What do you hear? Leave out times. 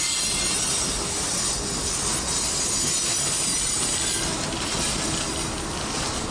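Freight cars rolling past at close range: a steady rumble of steel wheels on the rails, with high-pitched wheel squeal coming and going as the cars take the curve.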